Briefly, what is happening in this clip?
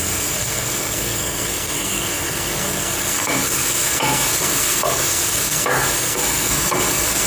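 Sliced onions with crushed ginger, garlic and green chilli sizzling in hot coconut oil in a frying pan, a steady hiss.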